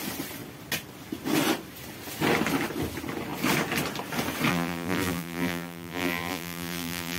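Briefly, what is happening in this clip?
Cloth and a plastic sheet being handled and spread on a floor: rustling with scattered sharp knocks and thuds. Later, a round flour sieve being shaken and knocked, with flour rustling through the mesh.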